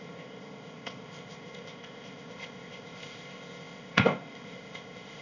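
Handling of a 3D-printed plastic microscope stage with its metal bolts and nuts: faint clicks, then a sharp double clack about four seconds in as the assembled stage is set down on the bench.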